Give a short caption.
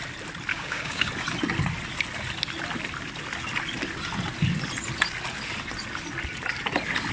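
Water splashing and churning around a pedal-powered water bike moving across a lake, with scattered small crackles and irregular low thuds.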